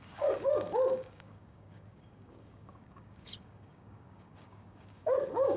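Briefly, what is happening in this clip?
A staghound–pit bull cross puppy gives two short runs of high yips, about three quick notes each.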